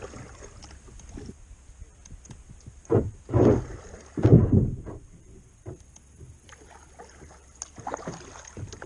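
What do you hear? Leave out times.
Kayak paddling on a river: soft, irregular paddle strokes and drips.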